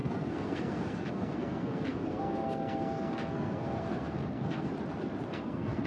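Wind blowing against the microphone: a steady rough rushing and buffeting that holds at an even level throughout.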